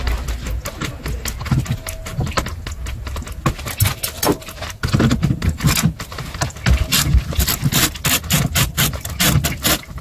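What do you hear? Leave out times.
Hand tools clicking and clattering on a car battery's terminals and fittings as the battery is unbolted for removal.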